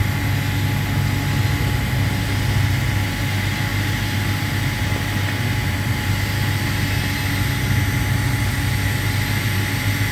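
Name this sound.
angle grinder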